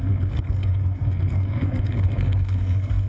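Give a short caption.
Loud, steady low rumble of road vibration through a seat-post-mounted GoPro Hero 2 in its housing as the bicycle rides over wet city streets, mixed with the noise of car and bus traffic close by.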